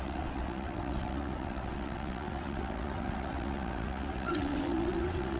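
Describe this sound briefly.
Road traffic noise at a level crossing as the barriers rise after a train has passed.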